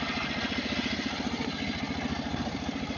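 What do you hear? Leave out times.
Homemade table circular saw running with a steady drone, its blade cutting teak boards lengthwise. Two long cuts add a loud, hissing whine over the drone.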